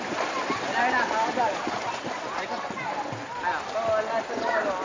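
Indistinct chatter of several people talking over one another, over a steady hiss.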